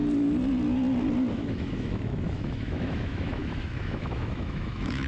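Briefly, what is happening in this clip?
Kawasaki KX motocross bike's engine heard on board while riding a dirt track, the revs climbing and dropping again and again through corners and gear changes. Several stretches are held at high revs, with a steady rush of wind over it.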